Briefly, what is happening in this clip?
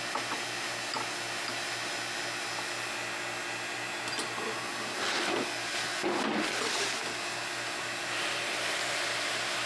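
Handling noise from a C4 Corvette pop-up headlight motor being worked free of its carrier: a few light clicks.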